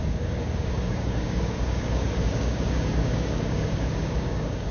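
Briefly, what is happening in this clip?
Semi truck driving at road speed, heard from inside the cab: the diesel engine's steady low rumble under tyre and road noise.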